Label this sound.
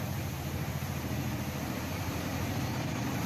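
motor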